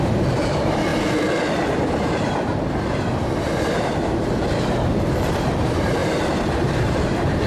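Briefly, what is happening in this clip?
Double-stack container well cars of a CSX intermodal freight train rolling past close by: a loud, steady rumble of steel wheels on rail with a rhythmic clickety-clack and repeated short wheel squeals.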